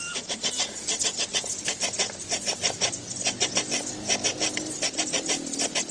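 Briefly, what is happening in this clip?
Grated coconut squeezed by hand over a stainless steel bowl, its milk dripping and splattering into the bowl in quick, irregular taps.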